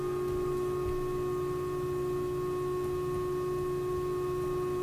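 A single steady tone held at one pitch for about five seconds, then cut off abruptly.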